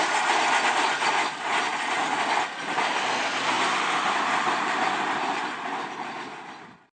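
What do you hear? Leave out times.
Ruston Proctor steam traction engine on the move.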